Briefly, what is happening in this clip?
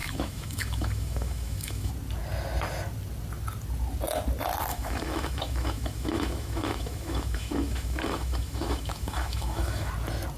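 Close-up biting and chewing of crunchy, spicy macaroni snack pieces: a run of sharp crunches and crackles as each piece is bitten and chewed.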